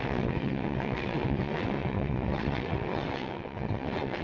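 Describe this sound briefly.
Express train coaches rushing past close alongside a train window, with loud steady rushing and a rapid clatter of wheels over rail joints.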